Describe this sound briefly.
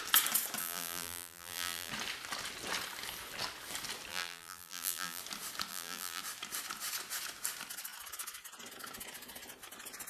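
Hand trigger spray bottle spritzing cleaner onto an aluminium engine block: a series of short, faint spray hisses.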